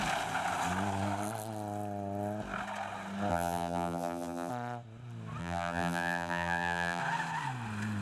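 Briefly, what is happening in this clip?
Small rally hatchbacks' engines revving hard up and down through a tight tarmac course, pitch climbing and dropping with each acceleration and lift, tyres squealing in the turns.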